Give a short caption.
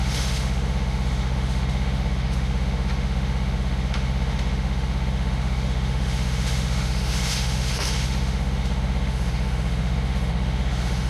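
IHI 9VX-3 mini excavator's diesel engine running steadily under work. A few sharp cracks and knocks are heard along the way as the bucket drags a fallen log through brush.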